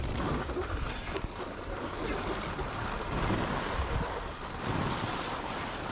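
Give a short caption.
Wind rushing over the microphone together with skis scraping over groomed snow on a fast downhill run.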